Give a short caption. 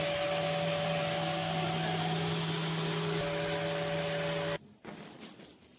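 Handheld angle grinder running and cutting PVC: a harsh grinding hiss over a steady motor hum.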